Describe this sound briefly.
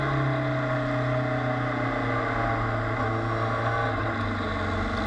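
Kawasaki Z800 inline-four engine heard onboard while lapping a circuit, its note falling under braking and climbing again on the throttle out of the corners.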